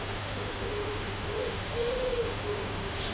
This recording was made using a Zoom H4N. The recorder was positioned on the jetty of the lake at Embercombe. Embercombe is one of the core rewilding sites in Devon Wildland, as well managing the land for nature it is a retreat centre. This recording is part of a series of recordings that will be taken across the landscape, Devon Wildland, to highlight the soundscape that wildlife experience and highlight any potential soundscape barriers that may effect connectivity for wildlife.